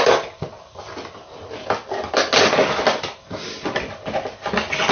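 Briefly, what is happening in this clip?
A Funko Pop's cardboard window box and plastic insert being opened and handled: irregular crinkling, scraping and clicking of cardboard and plastic.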